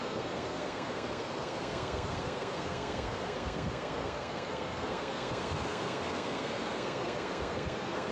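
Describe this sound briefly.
North Sea surf washing steadily onto the beach, with wind rumbling on the microphone.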